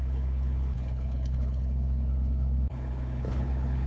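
Kubota BX23 compact tractor-loader-backhoe's three-cylinder diesel engine running steadily while its backhoe digs a trench. The sound dips briefly about three seconds in.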